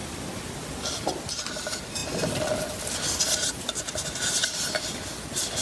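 Handling noise from a thin plastic cup turned over in the hands: scraping and rubbing of fingers on the plastic, with small scratchy clicks now and then.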